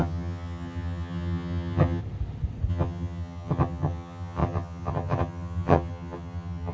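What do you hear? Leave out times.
Fireworks going off in irregular volleys of sharp bangs and crackles, over a steady low rumble of car engines and traffic.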